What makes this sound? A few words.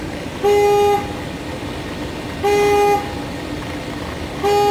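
car alarm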